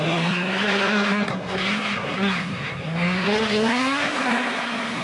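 Opel Adam rally car's four-cylinder engine revving hard through a gravel corner, the revs rising and dropping several times with gear changes and climbing to a peak about three and a half seconds in before falling away, over the hiss of tyres on loose gravel.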